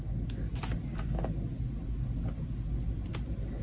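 Several light clicks and taps of stamps and craft supplies being handled on a desk, over a low steady rumble.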